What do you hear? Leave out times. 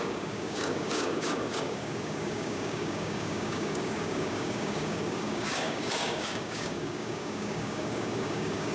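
Cordless drill-driver working screws on a truck's cowl in several short bursts of rapid clicking, over a steady loud rumble.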